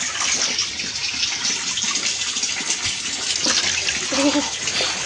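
A steady rush of water with splashing in a plastic tub as tilapia are grabbed by hand and thrash in the water.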